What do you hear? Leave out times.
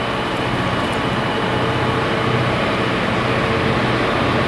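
Diesel freight locomotive approaching with a steady engine hum that grows louder throughout.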